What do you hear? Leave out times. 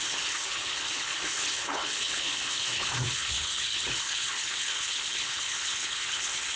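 Tap water running steadily into a sink and onto a sheet of paper, a steady hiss that starts and stops abruptly.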